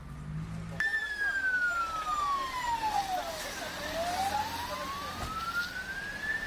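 Ambulance siren starting suddenly about half a second in and wailing in a slow sweep: one long fall in pitch, one long rise, then falling again near the end. A low engine rumble runs underneath.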